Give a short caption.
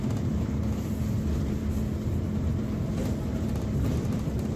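MAZ 205 articulated city bus heard from inside the cabin while driving: steady engine drone and road noise.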